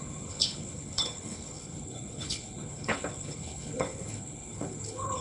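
Spoons knocking and scraping in ceramic bowls as food is served and eaten: a handful of faint, light clicks spaced about a second apart, over a steady high-pitched whine.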